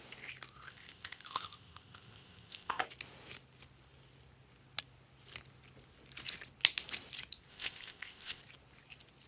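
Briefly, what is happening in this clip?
Glossy slime squeezed out of a plastic cup and stretched apart by hand, giving sporadic sticky crackles, pops and clicks in clusters.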